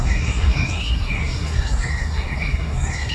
Cemetery Friedhof Columbiadamm, nearby Sehitlik mosque, park ambience in early spring, some birds: tits, woodpecker, various finches, crows, pidgeon, eurasian nuthatch etc., parks, gardens, waste lands, cemeteries have become important places for biodiversity
(SD702, DPA4060)
Berlin, Germany, 23 March, 11:15